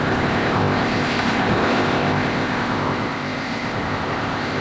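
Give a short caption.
Onboard sound of a Phoenix 2000 RC electric motor glider in flight: steady rushing air over the airframe, with the hum of its electric motor and propeller dropping out and coming back a few times.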